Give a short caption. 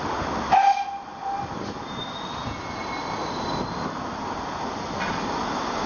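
A steam locomotive starting a train.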